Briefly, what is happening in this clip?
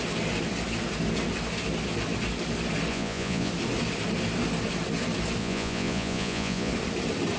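Steady rain during a thunderstorm, with low thunder rumbling on and off.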